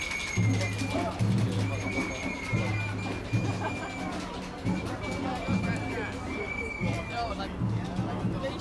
Demonstration, Budapest - Walking in the Underground
The Demonstration (see other recordings next to this one) for Ahmed by Migszol is walking down some stairs and 'vanishes' under the street.